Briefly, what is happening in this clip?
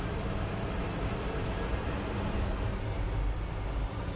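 Yard truck (terminal tractor) engine running steadily.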